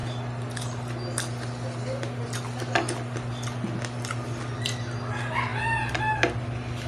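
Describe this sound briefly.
Close-up eating sounds: soft scattered clicks and pops of chewing sea grapes and fingers picking at the plate, over a steady low hum.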